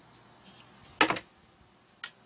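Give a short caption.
Small metal clicks and taps as the ignition coil's mounting bolts are loosened on a brush cutter engine.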